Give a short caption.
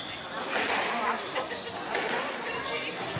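Squash rally: the ball is struck by rackets and cracks off the court walls several times.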